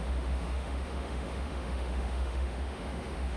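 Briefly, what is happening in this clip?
Steady rushing wind buffeting the microphone aboard a moving tour boat, with a low engine drone beneath.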